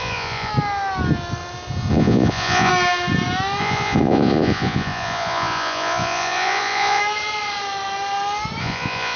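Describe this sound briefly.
Ultra-micro RC jet's small electric motor and propeller whining in flight, the pitch sliding up and down with throttle as it manoeuvres. Wind buffets the microphone in a few short low gusts.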